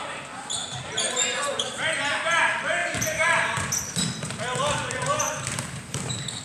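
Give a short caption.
A basketball being dribbled on a hardwood gym floor during a game, under the voices of players and spectators, echoing in a large gym.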